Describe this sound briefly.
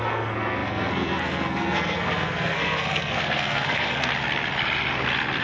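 Twin-engine piston propeller warplane flying past overhead, its engines giving a loud, steady drone that slides somewhat lower in pitch as it goes by.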